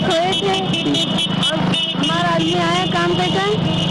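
A woman talking continuously, with road traffic going by behind her.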